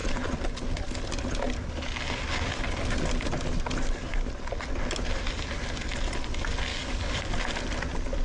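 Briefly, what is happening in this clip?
Mountain bike rolling along a dirt single-track: tyre noise on the packed trail with frequent rattles and clicks from the bike over bumps, over a low rumble of wind on the microphone.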